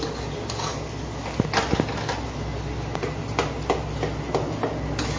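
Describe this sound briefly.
Metal spatula knocking and scraping against a metal kadai while gram flour is stirred as it roasts in ghee.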